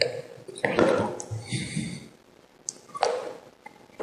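Two faint computer-mouse clicks, about a second in and again near the end, as keys are pressed on an on-screen calculator emulator.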